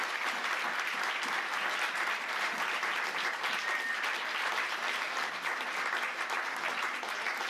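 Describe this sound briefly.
Audience applause: many people clapping together, breaking out suddenly and holding steady and loud.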